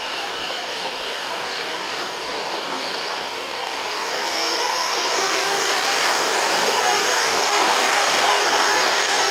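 Cuisinart electric hand mixer running steadily, its beaters working through a thick mix of softened cream cheese and protein powder in a glass bowl. Its whine rises in pitch about halfway through and it gets a little louder.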